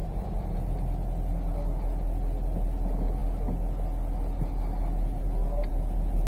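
Chevrolet Camaro's 6.2-litre LT1 V8 running at idle, a steady low rumble heard from inside the cabin.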